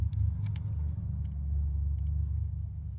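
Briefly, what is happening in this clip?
A steady low rumble, with scattered light clicks and taps as ignition coils and their small screws are fitted back onto the engine's valve cover.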